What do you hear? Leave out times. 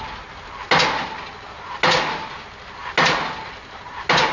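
Pile driving.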